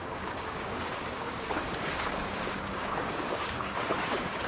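Shallow, fast river water rushing steadily over stones, with light splashing from wading through it.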